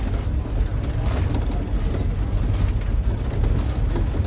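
Safari vehicle's engine running and its body rumbling as it drives along a dirt track, heard from inside the cabin, with a couple of brief knocks.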